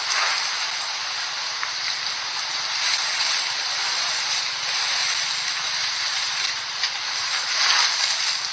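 Steady rushing outdoor noise like wind on the microphone, swelling a few times. No distinct animal sound stands out.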